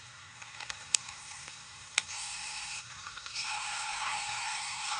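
MiniDV camcorder tape-eject mechanism. A few small mechanical clicks come first, then its servo motor whines briefly, pauses, and whines again for about two seconds as the cassette mechanism moves.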